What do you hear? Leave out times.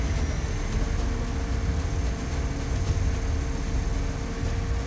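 RC 500-size UH-60 Black Hawk scale helicopter in flight, heard from on board: a steady motor and rotor whine over a dense low rush.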